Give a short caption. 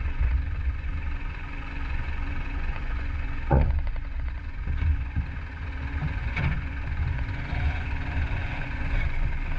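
Isuzu NPS 75-155 4x4 truck's diesel engine running steadily on the drive back.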